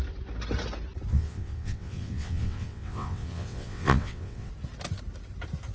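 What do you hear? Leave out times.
Airport apron noise: a steady low rumble of aircraft and ground equipment running.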